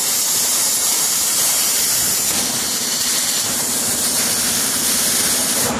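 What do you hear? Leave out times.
CNC plasma cutter cutting steel plate: a loud, steady hiss of the arc and its air jet.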